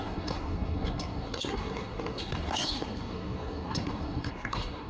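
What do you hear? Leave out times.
Tennis ball being served, struck by rackets and bouncing on a hard court: a string of sharp knocks at irregular spacing, over a steady low background.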